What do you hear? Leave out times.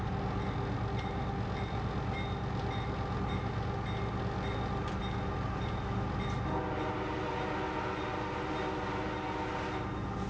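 Locomotive air horn sounded from inside the cab in several long chord blasts.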